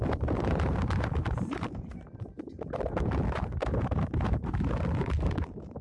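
Wind buffeting a handheld phone's microphone, mixed with rustling and knocking from a hand on the phone: a loud low rumble broken by many short rubs and knocks, easing briefly about two seconds in.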